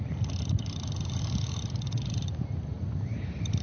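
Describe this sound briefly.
Wind buffeting the microphone in a low, uneven rumble.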